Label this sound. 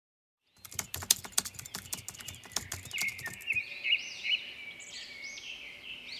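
birds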